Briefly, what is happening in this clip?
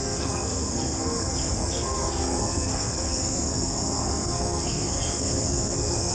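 Steady high-pitched insect chorus of crickets, running unbroken.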